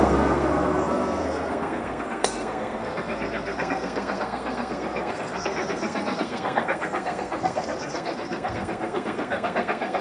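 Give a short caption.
BR Standard Class 4 4-6-0 steam locomotive No. 75014 hauling a train towards the listener.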